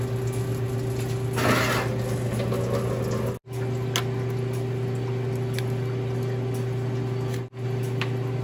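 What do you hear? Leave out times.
A/C refrigerant recovery machine running with a steady hum while it pulls refrigerant out of the car's air-conditioning system.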